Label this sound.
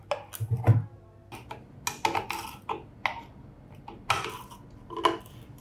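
metal parts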